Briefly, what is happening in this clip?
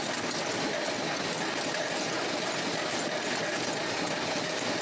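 Padlock-production machining machines running.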